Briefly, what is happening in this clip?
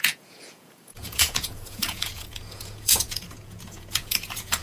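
Irregular small clicks, ticks and short scrapes of a precision screwdriver turning screws in a Loona robot pet's plastic side panel, and of the plastic panel being pressed and worked loose.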